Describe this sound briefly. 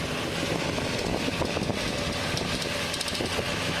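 Case tractor engine running steadily as it pulls a Taarup trailed forage harvester and silage trailer.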